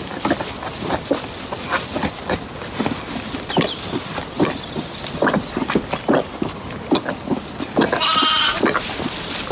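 Zwartbles lamb sucking at a feeding bottle, with soft irregular clicks from its mouth on the teat, and one high bleat from a lamb about eight seconds in.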